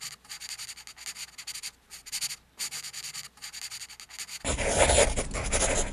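Pencil drawing on paper: quick scratchy strokes in short broken runs. About three-quarters of the way through, it turns to a louder, denser rubbing, as of shading or colouring in.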